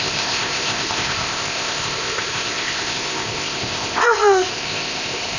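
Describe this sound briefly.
Jets of a dry-deck floor fountain spraying and splashing steadily onto wet paving.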